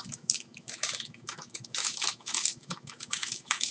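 Foil wrapper of a Yu-Gi-Oh booster pack crinkling in irregular, rapid bursts as fingers work it open.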